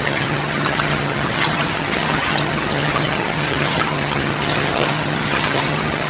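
Steady water noise with scattered small splashes and clicks.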